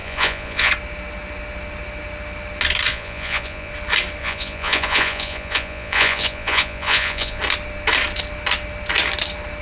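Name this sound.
coins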